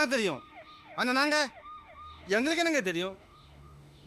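Man speaking loudly in short bursts over a faint siren in the background, its pitch rising and falling in quick, repeated sweeps.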